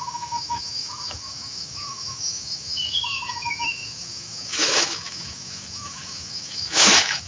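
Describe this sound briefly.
Steady high insect drone with short, repeated bird chirps.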